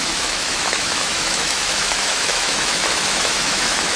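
Rainstorm in tropical forest: steady rain falling, a dense even hiss with scattered individual drop hits.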